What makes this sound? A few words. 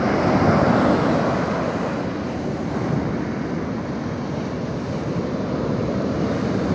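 ocean waves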